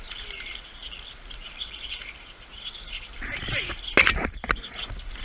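Birds chirping faintly, with a sharp knock or crack about four seconds in and a smaller one just after.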